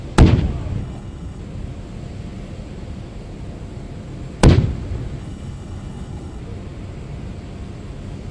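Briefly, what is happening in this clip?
Ceremonial gun salute.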